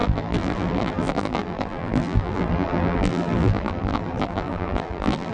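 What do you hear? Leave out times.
Fireworks display: aerial shells bursting in a dense, continuous run of sharp bangs and pops.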